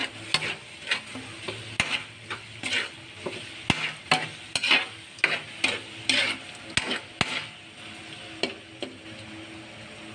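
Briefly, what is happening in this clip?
Chopped meat sizzling in a nonstick wok, stirred with a spatula.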